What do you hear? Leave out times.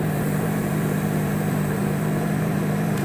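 Samsung microwave oven running with a steady, even hum.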